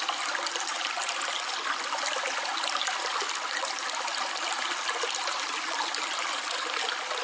Water stream flowing in a river. Nature sounds recorded in the Scottish Borders.
Please put in the description.
Audio
Calm Stream In Forest by Sonny Fascia
babbling, stream, river, trickle, flow, relaxing, forest, creek, gurgle, ambient